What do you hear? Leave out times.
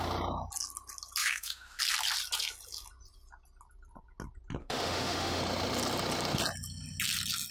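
A car tyre rolling over things on a gravelly road: sharp cracks and crunching from a plastic toy car and liquid-filled balloons being crushed, with stretches of steady rolling noise later on.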